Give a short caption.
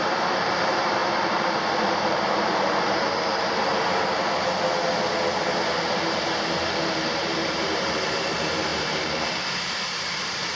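Sita Air Dornier 228's two turboprop engines running as it taxis and turns on the apron. A steady high whine sits over a droning, slightly wavering propeller hum.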